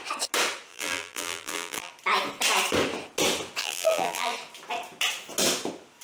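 A man laughing hard in repeated breathy bursts, about two a second.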